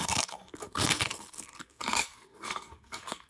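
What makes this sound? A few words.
dog chewing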